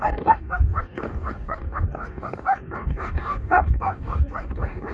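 A harnessed sled-dog team barking and yipping over and over, several short calls a second, as the dogs wait eagerly at the start of a run.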